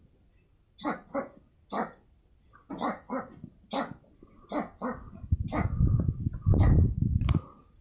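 A dog barking repeatedly: about a dozen short barks, some in quick pairs. A low rumbling noise comes in under the barks near the end and is the loudest part.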